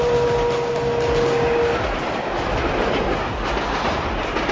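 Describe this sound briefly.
A city tram passing close by, its wheels running on the rails as a steady noise.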